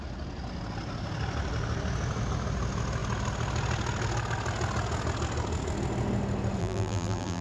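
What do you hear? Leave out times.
Class 37 diesel locomotive with its English Electric V12 engine running under power, growing louder as it approaches and passes close by, with wheels rolling over the rails.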